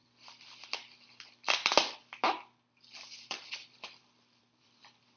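Bubble wrap being unwrapped by hand: irregular crinkling and rustling, loudest about one and a half seconds in and dying away in the second half.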